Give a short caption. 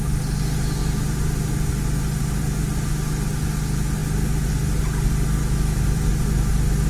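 A steady low rumble with a constant hum.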